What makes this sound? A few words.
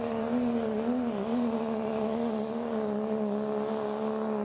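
diesel truck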